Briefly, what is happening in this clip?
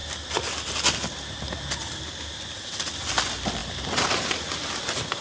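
Irregular crackling and rustling of twigs and leaves as long-tailed macaques tug at and mouth a thin branch, with a few sharp snaps.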